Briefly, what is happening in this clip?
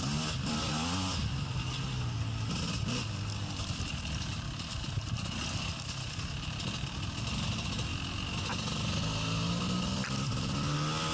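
Gas Gas 250 EC two-stroke enduro motorcycle being ridden on a rough trail, its engine revving up and down with the throttle.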